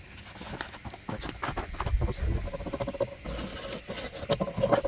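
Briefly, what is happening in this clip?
Cloth rubbing and scraping against the underside of a car's bonnet and its sound-deadening liner.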